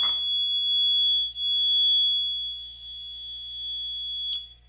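Magneto synchronizer giving a steady high-pitched beep, signalling that the contact-breaker points in the Vincent's magneto have just opened at the chosen timing point. The beep cuts off with a click about four and a half seconds in.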